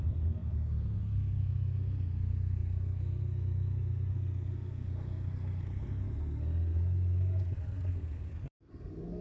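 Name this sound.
car engine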